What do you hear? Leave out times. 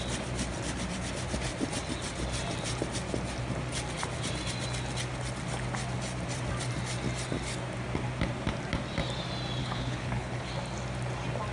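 Menudo sauce simmering in a pan: soft bubbling and popping over a steady low hum.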